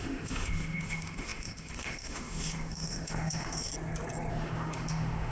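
Small metal objects jingling and clinking as they are carried, in many short clicks, over a steady low hum, with a few dull thumps at the very start.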